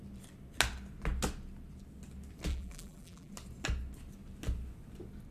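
2020 Panini Optic trading cards being flipped one at a time off a hand-held stack, each card giving a sharp snap or tap, about six at uneven intervals.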